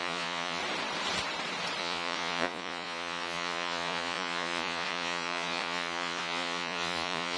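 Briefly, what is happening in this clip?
A steady rushing noise.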